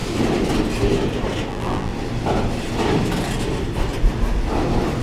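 Freight train rolling past: a steady low rumble with repeated short knocks.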